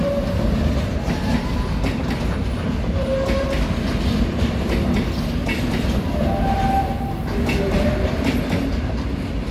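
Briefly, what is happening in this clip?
Container freight train's wagons rolling past: a steady low rumble with clicking of the wheels over rail joints, and about a dozen short squeals from the wheels scattered through it.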